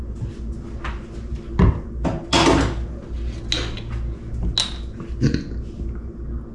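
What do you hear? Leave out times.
Kitchen clatter while soy sauce is measured out: a handful of sharp clinks and knocks from a bottle, a small measuring cup and a glass mixing bowl.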